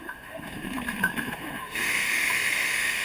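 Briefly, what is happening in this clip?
A scuba diver breathing through an open-circuit regulator underwater.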